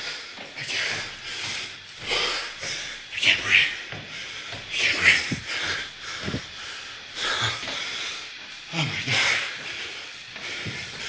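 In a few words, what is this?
breathing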